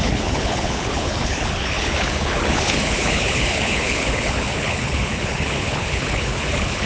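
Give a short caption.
Small ocean waves washing in among rocks and splashing over them at the shoreline, a steady wash of surf.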